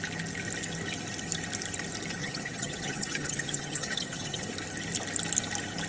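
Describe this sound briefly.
Aquarium water bubbling steadily as a stream of air bubbles rises through the tank, a constant crackle of small pops over a steady low hum.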